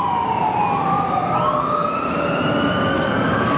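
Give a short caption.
Several fire apparatus sirens wailing as trucks pass.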